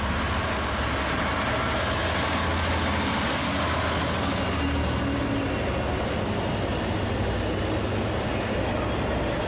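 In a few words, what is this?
train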